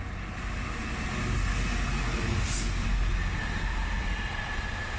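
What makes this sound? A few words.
freight train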